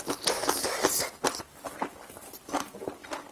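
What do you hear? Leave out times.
Ramen noodles from budae-jjigae being slurped and chewed close to the microphone.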